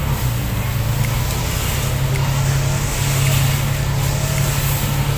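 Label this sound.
engine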